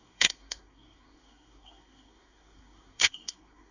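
Two clicks of a computer mouse's left button, each a press followed a quarter second later by a softer release: about half a second in and again near the end, picking points in a CAD program.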